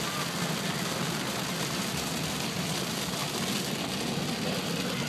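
Steady noise of heavy rain hitting a car's roof and windscreen, heard from inside the cabin while driving, with the engine and tyres on the soaked road beneath it.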